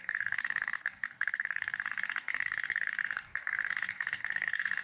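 Candle-fired tin pop-pop boat (kapal otok-otok) running on water, its boiler diaphragm ticking in a fast, even, high rattle, the 'tek-tek-tek' of a working otok-otok, with brief breaks about a second in and three and a half seconds in.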